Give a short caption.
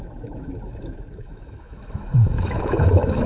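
A scuba diver breathing through the regulator underwater: a brief hiss of each inhalation.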